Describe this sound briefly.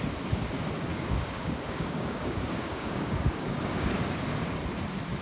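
Ocean surf breaking and washing over a rock jetty.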